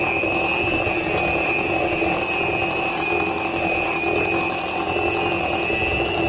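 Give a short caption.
Electric hand mixer running steadily, its beaters turning through thick cookie dough, with a steady high motor whine.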